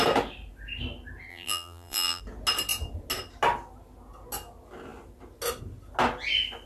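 A metal spoon clinking and tapping against a glass dessert cup in a string of light, irregular knocks, some ringing briefly; the loudest knock comes about two seconds in.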